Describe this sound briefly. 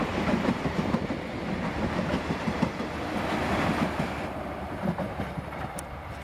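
A GT26CU-2 diesel-electric locomotive hauling a long passenger train passes close by.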